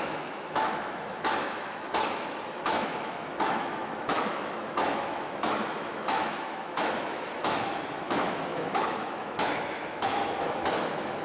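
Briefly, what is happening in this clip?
Electro-hydraulic open-die forging hammer striking a red-hot steel shaft blank, forging it into a shaft.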